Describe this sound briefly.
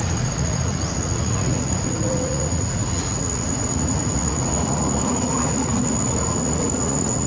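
Steady high-pitched insect drone, holding a single pitch that creeps slightly upward, over a low background rumble.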